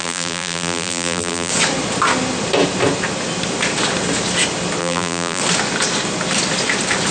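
Light ticks, taps and patter of wet Egyptian onion stalks being handled and shaken over a stainless steel sink, with two louder knocks close together about three seconds in.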